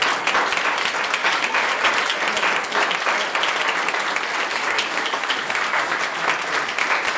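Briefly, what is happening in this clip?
Audience applauding in a concert hall right after a violin and piano performance ends.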